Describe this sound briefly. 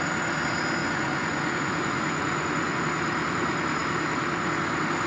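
Excavator's diesel engine idling steadily, with a thin high-pitched whine running over it.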